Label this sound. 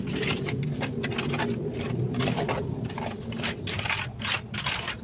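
trowel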